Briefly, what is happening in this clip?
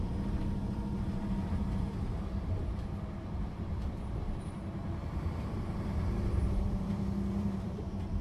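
Inside a 2011 Solaris Urbino III 12 city bus under way: the diesel engine and drivetrain run with a steady low tone.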